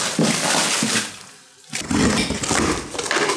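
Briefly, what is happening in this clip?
Cardboard and plastic packaging being handled and pulled open, rustling and crinkling.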